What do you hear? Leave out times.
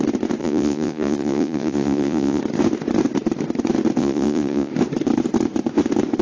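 Volcán de voladores: a mass of ground-launched rockets firing together in a continuous dense rush of noise, crackling with many small pops and bangs.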